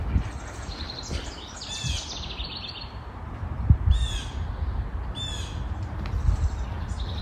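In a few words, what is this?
bird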